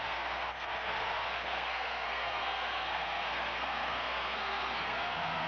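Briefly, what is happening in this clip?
Large stadium crowd cheering in a steady, unbroken ovation for a home run; many voices blend into one continuous roar.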